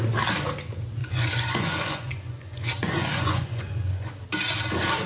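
An orange spatula stirring thick, sticky sweet pongal of mashed rice, moong dal and jaggery syrup in a pressure-cooker pot, folding in ghee-fried cashews and raisins. The stirring comes as repeated swishing, scraping strokes against the pot, about one every second and a half.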